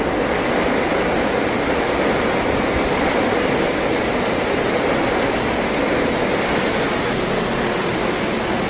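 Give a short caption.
Heavy downpour: a steady, loud hiss of rain falling on a wet road.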